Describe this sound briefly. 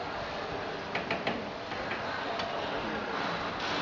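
DCP-1000 round duct elbow making machine running steadily, its rollers turning a round sheet-metal duct section.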